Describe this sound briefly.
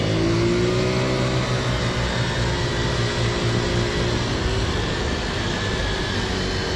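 Car engine revving, heard from inside the cabin.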